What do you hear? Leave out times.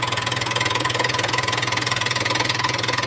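A JET wood lathe runs with a steady motor hum while a turning tool cuts a wooden handle mounted off center, making a continuous cutting noise.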